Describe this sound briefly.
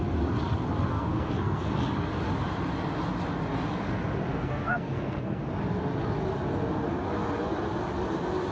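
A field of winged dirt-track sprint cars racing, their V8 engines running hard at high revs, the pitch wavering as cars pass and back off for the turns.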